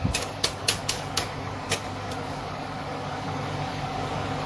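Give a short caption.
Electric oven running with a steady hum, its fan or motor giving a few fixed tones.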